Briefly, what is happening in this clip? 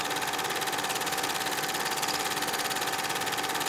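Steady mechanical running with a constant whine, typical of an 8mm cine projector's motor and film clatter picked up during transfer of the silent film.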